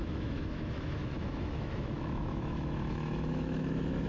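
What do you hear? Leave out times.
BMW R1250GS boxer-twin engine running through an SC-Project SC1-R GT exhaust, holding a steady cruising note over wind noise.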